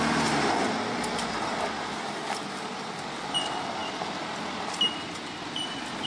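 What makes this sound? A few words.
ute engine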